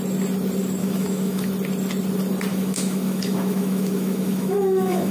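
Plastic toy-truck parts clicking a few times as they are unscrewed and pulled apart, over a steady electrical hum. Near the end comes a short pitched squeak.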